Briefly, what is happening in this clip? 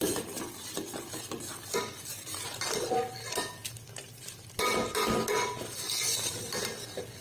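Metal spoon stirring thick carrot halwa in a stainless steel pot, scraping and clinking against the pot in bouts with short pauses, a few clinks ringing louder.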